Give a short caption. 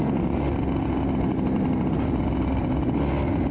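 The kart's own IAME KA100 100cc two-stroke engine runs at low, fairly steady revs close to the microphone.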